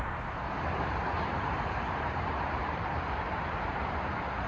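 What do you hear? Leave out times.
Steady outdoor background rumble and hiss with no distinct events.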